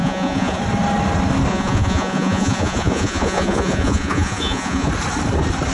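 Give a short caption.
Volvo EC750E 75-tonne crawler excavator's diesel engine and hydraulics working under load as it digs spoil and loads it into an articulated dump truck. The engine note comes and goes with each dig and swing, with occasional knocks.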